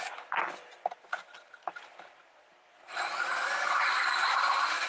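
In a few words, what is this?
drill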